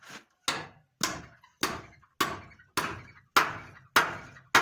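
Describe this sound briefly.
Hammer driving nails into wooden boards.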